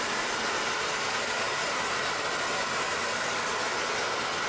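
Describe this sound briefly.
Handheld gas torch burning with a steady, even hiss as it heats copper pipe fittings for soldering. A few faint clicks are heard over it.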